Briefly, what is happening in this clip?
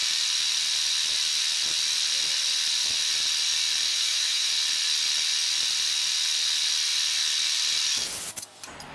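Milling machine cutting 316 stainless steel plate with a quarter-inch end mill.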